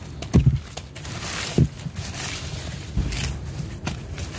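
A gloved hand rummaging through discarded produce: lettuce rustling and apples being shifted, with several dull thumps over a steady background rush.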